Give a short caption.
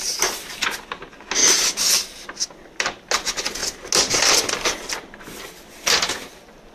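Sheets of printer paper rustling and crinkling in irregular bursts as a cat grabs them in its mouth and drags them across a desk of loose papers.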